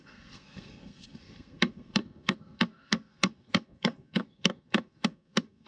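Claw hammer driving a nail into the wooden hull planking of a boat: quick, even blows about three a second, starting about two seconds in.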